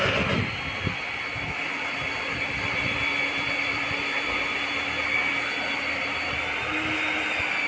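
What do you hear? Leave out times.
Electric diamond core drill boring through an outer wall.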